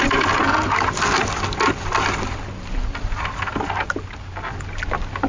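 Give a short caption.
Wet nylon gill net being hauled by hand into a wooden boat: water dripping and pattering off the mesh as it comes up, with the rustle of the net and small clicks against the hull.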